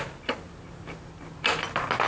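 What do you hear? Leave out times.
Irregular metal clinks and clicks of hand tools and parts against a motorcycle's front wheel and fork.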